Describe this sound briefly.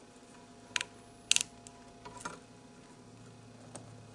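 Cable splicer scissors stripping the outer jacket off an Ethernet cable: a series of about six short, sharp snips and clicks.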